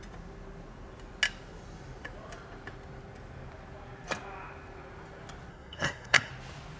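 A few short sharp clicks and knocks, the loudest two close together near the end, as the back plate of a Jarvis BN003 air balancer is pushed back onto its rods.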